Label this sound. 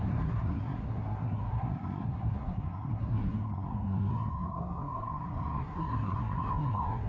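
wind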